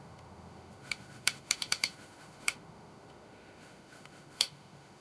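A handful of sharp, light clicks and taps from small hard objects being handled: a quick cluster of about six around one and a half seconds in, then single clicks about two and a half and four and a half seconds in.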